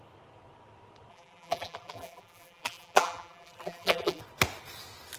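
A series of sharp plastic clicks and knocks, starting about one and a half seconds in and loudest about a second later: a plastic scoop and the G Fuel tub's plastic lid handled and set down on a stone countertop as the lid is put back on, with softer rustling near the end.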